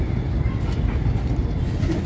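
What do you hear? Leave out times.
Steady low background rumble, with a few soft rustles of green fodder as young goats pull at it and eat.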